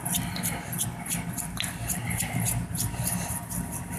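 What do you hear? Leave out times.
Salt being shaken from a container over a slug.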